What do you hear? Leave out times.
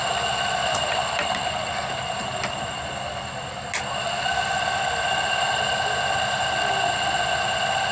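Ceiling fan motor, just wired to its capacitor, spinning at high speed on test with a steady whirring hum and whine: the capacitor connection works.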